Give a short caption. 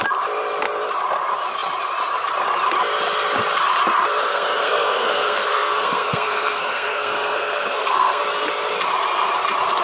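Huina RC dump truck's small electric motors and gears whirring steadily as it tips its bed and drives over dirt, with a few clicks and rattles along the way.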